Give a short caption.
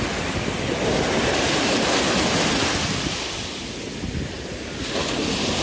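Wind buffeting the microphone over the sound of open sea waves, with no engine or animal calls.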